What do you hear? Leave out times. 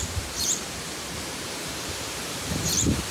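A small songbird chirping.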